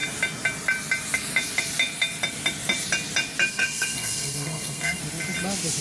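A chipping hammer striking a steel welding test plate in a quick, even run of ringing metallic taps, about five a second, that stops about four seconds in; this is typical of knocking flux-cored (FCAW) slag off the weld between passes. Two sharp clicks follow near the end.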